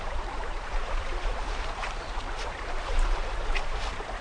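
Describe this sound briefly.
The Current River flowing over a riffle: a steady rush of moving water, with a low rumble that comes and goes underneath.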